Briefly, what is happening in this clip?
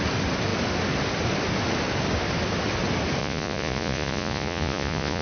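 Fast mountain river running over boulders and rapids: a steady rush of white water.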